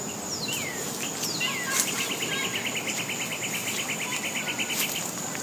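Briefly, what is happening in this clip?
Outdoor ambience: a steady high-pitched insect drone.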